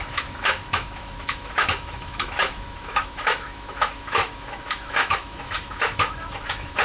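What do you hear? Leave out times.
Toy gun snapping off shots.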